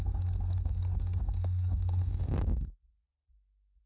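Loud, deep cinematic rumble with a crackling texture that cuts off suddenly about three seconds in, leaving a faint low hum.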